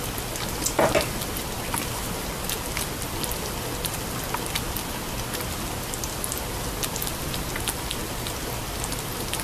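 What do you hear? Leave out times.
Earthenware pot of dan dan gyoza hotpot simmering on a portable gas burner: a soft steady hiss with small scattered pops. There are a few sharper clicks.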